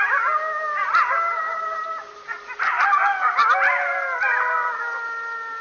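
A pack of wild canids howling in chorus: several long howls at different pitches, held and slowly falling, overlapping one another, broken at the start and again about two and a half seconds in by bursts of quick warbling yips.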